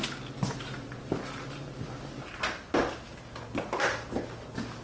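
Scattered light knocks, thuds and shuffles of a person getting up and moving about, about a dozen irregular short sounds with quiet between them.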